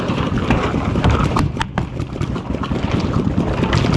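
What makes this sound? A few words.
paintball marker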